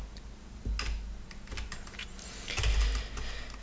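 Computer keyboard being typed on: a few separate keystrokes at a slow, uneven pace.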